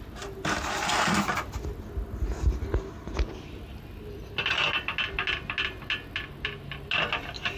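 Sharp metallic ticks and clicks from a stainless steel cup and Esbit pocket stove heating over a burning solid-fuel tablet, coming in quick runs of several a second past the middle and again near the end, with a short hiss about half a second in.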